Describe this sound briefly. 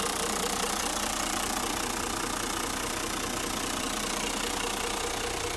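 Toyota 1HD-FTE 4.2-litre straight-six turbo-diesel in a Hino Liesse II bus idling steadily.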